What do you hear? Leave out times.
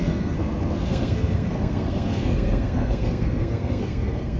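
A long CN freight train's cars rolling past, the wheels clicking in a steady rhythm over the rail joints.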